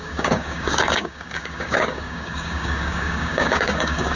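Plastic cosmetic bottles and tubes being handled and set down on a tabletop: a few light knocks and clacks about a second in, at two seconds and in a quick cluster near the end, over a steady low hum.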